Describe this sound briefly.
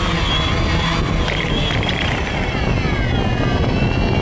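DJI Phantom quadcopter's motors and propellers buzzing loudly while it hovers low.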